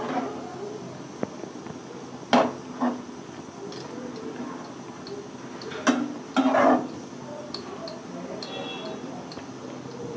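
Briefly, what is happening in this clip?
Spatula scraping and tapping against a nonstick pan as spinach wilting in a little water is stirred: a handful of scattered strokes over a faint steady hiss.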